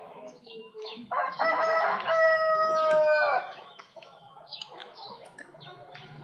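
A rooster crowing once: one drawn-out call of about two seconds, starting about a second in and dropping in pitch as it ends. Short, faint high chirps and ticks come and go around it.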